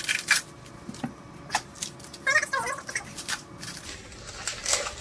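Plastic film on a tray of ground beef crinkling and tearing in short, irregular crackles as it is picked at and peeled open by hand.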